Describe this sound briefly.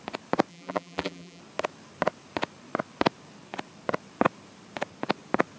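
Typing on an iPhone's on-screen keyboard.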